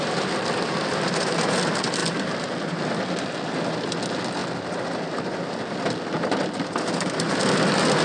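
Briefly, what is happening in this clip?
Heavy rain pattering on a car's roof and windshield, heard from inside the car as a steady wash of drops.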